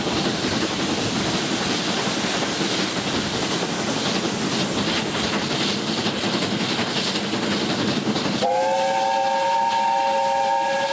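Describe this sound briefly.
Chime whistle of the S160 steam locomotive No. 2251, heard from a carriage behind it.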